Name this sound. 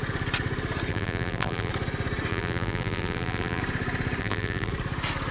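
vehicle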